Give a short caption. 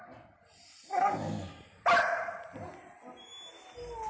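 Young golden retriever barking in protest at being made to wait for its food.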